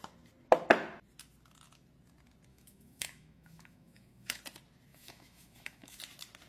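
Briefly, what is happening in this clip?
Packaging being handled during a smartphone unboxing.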